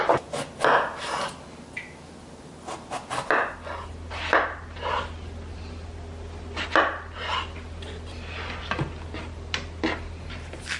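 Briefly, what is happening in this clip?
Kitchen knife chopping eggplant on a bamboo cutting board.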